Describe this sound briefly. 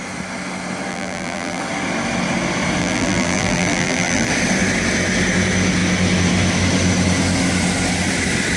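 A two-unit East Midlands Railway Class 158 diesel multiple unit pulling away under power and running past close by, its diesel engines droning with a deep low hum.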